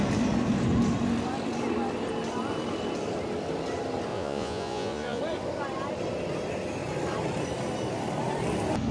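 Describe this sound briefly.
Junior sprint car engines running hard at high revs on a dirt track, their pitch wavering as the cars go through the turns.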